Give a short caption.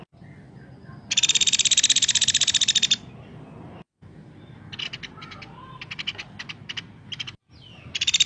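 Caladi woodpecker calling.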